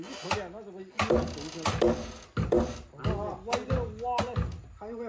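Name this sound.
hammering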